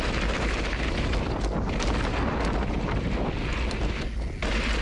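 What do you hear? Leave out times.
Wind buffeting the camera's microphone as a mountain bike rolls down a rocky dirt trail, with a steady deep rumble, tyres crunching over loose gravel and a few knocks from the bike.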